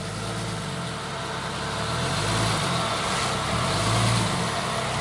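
Jeep Cherokee XJ engine revving under throttle as the lifted Jeep climbs a steep dirt bank. The revs rise and fall, and it is loudest about four seconds in.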